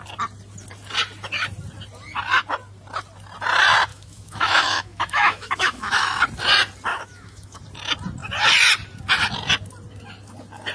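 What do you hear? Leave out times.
A flock of blue-and-gold macaws squawking.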